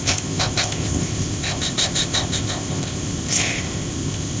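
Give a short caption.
Felt-tip marker scribbling on paper while colouring in: faint, quick back-and-forth strokes, with a few sharper ticks among them.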